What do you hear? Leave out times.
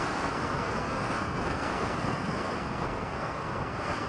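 Wind rushing over a camera mounted under the wing of a radio-controlled model aircraft in flight: a loud, steady rushing noise with no motor tone.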